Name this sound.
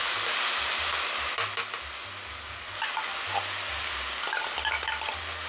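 frying pan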